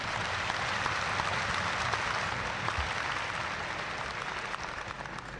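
A large audience applauding steadily, the clapping easing off near the end.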